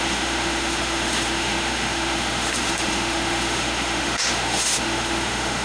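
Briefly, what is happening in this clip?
Steady hum of a running kitchen appliance or fan, a low drone with a faint steady tone, under a few sharp clicks and knocks from ingredients and utensils being handled at a stainless steel mixing bowl.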